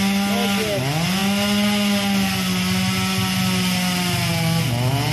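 Small chainsaw running at high revs while cutting a tree. Its pitch drops briefly about a second in and again near the five-second mark, then climbs back.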